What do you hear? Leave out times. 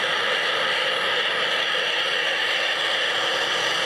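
Pressure-washer wand spraying underwater.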